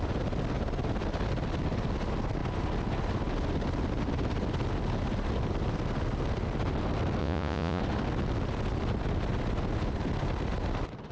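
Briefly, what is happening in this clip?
Steady helicopter engine and rotor noise mixed with wind buffeting the microphone.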